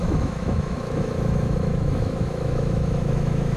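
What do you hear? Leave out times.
Vespa Sprint scooter's single-cylinder engine running steadily.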